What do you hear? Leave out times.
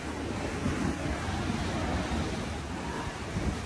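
Steady rushing of water pouring down a water-park slide.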